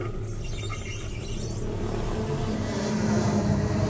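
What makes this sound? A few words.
kart engine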